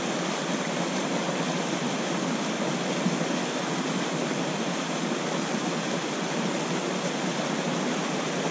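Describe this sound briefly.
Mountain creek water rushing over shale and a small waterfall pouring into a plunge pool, a steady hiss of running water.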